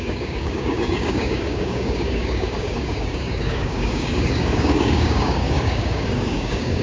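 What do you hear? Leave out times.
Freight cars of a long intermodal train, loaded with trailers and containers, passing at speed.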